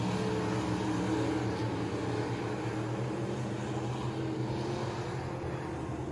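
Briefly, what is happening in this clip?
A pack of late model stock cars racing around a paved oval, their V8 engines running hard.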